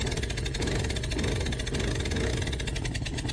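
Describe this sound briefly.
Honda Aquatrax F-12X turbo jet ski's four-cylinder four-stroke engine running steadily on only three of its four cylinders, one plug still left out while rust is worked off the valves after more than two years of storage.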